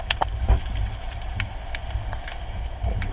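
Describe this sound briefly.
Underwater sound picked up by a submerged camera: a steady low rumble of moving water.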